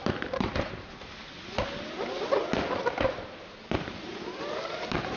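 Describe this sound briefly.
Daytime aerial fireworks: a rapid, irregular string of sharp bangs, with many short whistles gliding up and down in pitch overlapping between them.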